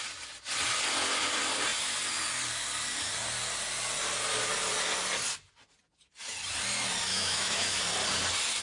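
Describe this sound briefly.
DeWalt cordless reciprocating saw with a 12-inch metal blade running under roof shingles, sawing through the roofing nails beneath them. It cuts in stretches.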